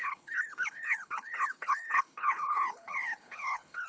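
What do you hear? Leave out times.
Several young puppies whining and yelping, a rapid run of short high-pitched cries that overlap one another.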